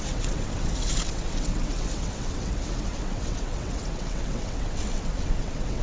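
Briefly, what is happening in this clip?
Footsteps walking through tall dry grass and light snow, in an uneven patter, over a steady low rumble.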